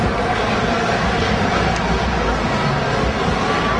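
Loud, steady street noise: traffic rumble mixed with a crowd of people on the street.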